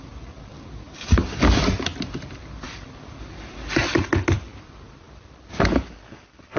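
Plastic swing lid of a small bin knocking and clattering as a cat pushes through it: three short bouts of soft knocks, about two seconds apart.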